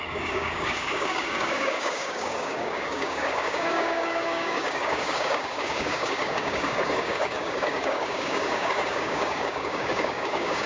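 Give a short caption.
Electric-hauled express train passing close at speed.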